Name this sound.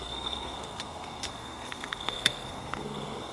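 insect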